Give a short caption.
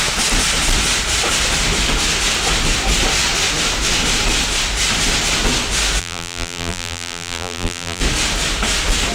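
Narrow-gauge train running along the track, heard from a passenger car: a steady low rumble and rushing noise with frequent clicks and knocks of the wheels on the rails, and a few brief squeals.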